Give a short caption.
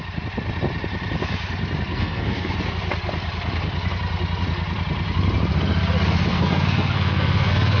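ATV engine running at low speed as the quad crawls over rocks, growing steadily louder as it comes closer.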